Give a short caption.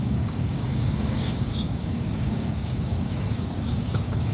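Chorus of insects.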